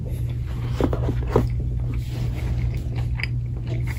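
A person chewing a mouthful of spicy basil-beef fried rice, faint soft mouth sounds, over a steady low hum.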